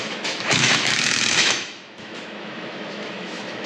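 A loud mechanical rattle lasting about a second, from a workshop tool working on steel, then light metal clinks.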